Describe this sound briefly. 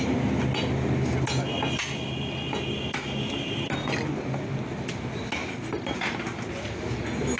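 Cleaver blade chopping beef on a wooden stump block: irregular sharp knocks, some single and some in quick pairs, over a murmur of background voices.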